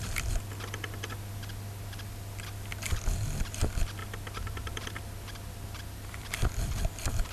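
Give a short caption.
Handling noise from a glass foundation bottle turned in the fingers close to the microphone.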